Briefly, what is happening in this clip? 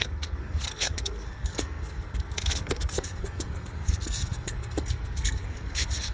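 Squirrels clambering on hanging seed feeders, their claws scraping and clicking in quick irregular bursts, over a low steady rumble.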